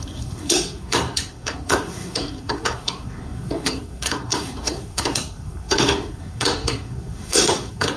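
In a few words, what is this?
wrench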